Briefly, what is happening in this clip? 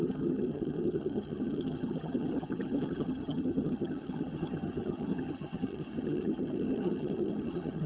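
Scuba diver breathing through a regulator underwater.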